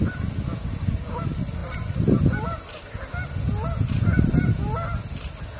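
Canada geese giving many short, soft honking calls that overlap and repeat, with low rumbling noise swelling at the start and again about two and four seconds in.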